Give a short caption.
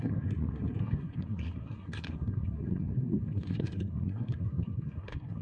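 Wind rumbling on the microphone aboard a small outrigger boat at sea, with water slapping against the hull in short, sharp splashes throughout.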